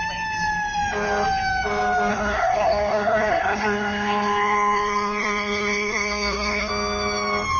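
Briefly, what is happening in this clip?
Federal Q mechanical siren on a 2018 Pierce Saber fire engine, heard from inside the cab. It winds up, dips, winds up again to a high scream.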